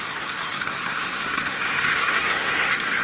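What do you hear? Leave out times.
Two-stroke chainsaw engine powering a homemade cable winch, running hard under load with its pitch wavering up and down.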